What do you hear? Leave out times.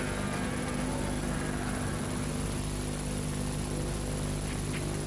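A steady low hum with an even hiss and a faint high whine, without clear events.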